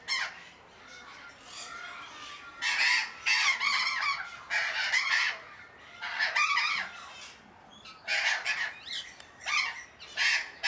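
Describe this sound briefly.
Parrots calling.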